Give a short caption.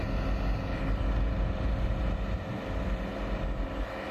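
WDG3A diesel locomotive's engine running with a steady, loud hum and heavy rumble.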